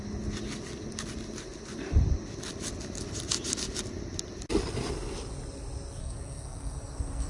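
Kitchen knife cutting into a red onion on a wooden cutting board: a dull knock about one and a half seconds in, then a couple of seconds of crisp crackling clicks as the blade goes through the onion.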